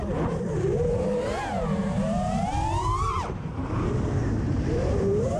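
FPV quadcopter's brushless motors whining, the pitch rising and falling with the throttle, dropping sharply about three seconds in and climbing again near the end, with a low rushing noise underneath.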